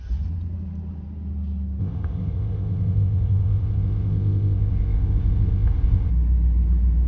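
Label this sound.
truck engine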